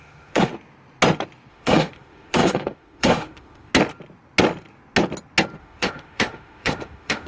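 Ball peen hammer tapping on a new brake pad to snap its retaining clip into a rear disc brake caliper: about fifteen sharp, separate taps, roughly every half second at first and coming a little quicker near the end.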